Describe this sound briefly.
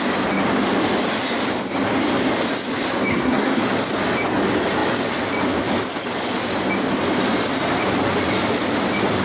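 Double-stack intermodal well cars of a BNSF freight train rolling past close by: steady, loud wheel-on-rail noise with a few clicks.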